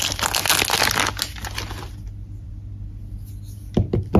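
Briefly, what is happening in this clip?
Soap wrappers, the first a clear plastic film, crinkling and tearing as bars of soap are unwrapped by hand, in several bouts with short quieter pauses between.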